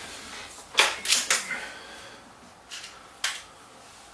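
BSA Lightning SE break-barrel air rifle being cocked and reloaded: a quick cluster of metallic clicks and clunks about a second in, then a single sharp click about halfway through as the action is closed.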